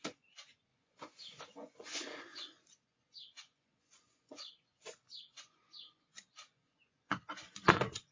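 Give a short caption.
Small scattered clicks and taps of metal parts being handled as nuts are fitted onto the studs of a disassembled Elmot 12 V alternator's stator and rectifier.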